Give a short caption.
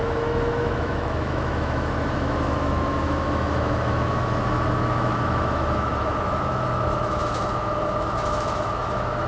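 New Flyer DE60LF hybrid articulated bus with a Caterpillar C-9 diesel and GM-Allison EP50 hybrid drive, running over a steady low drone.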